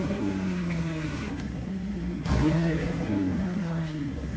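Porsche 911 GT3 flat-six through an Akrapovič exhaust, revved twice about three seconds apart: each time the pitch climbs fast, then sinks slowly as the revs fall back.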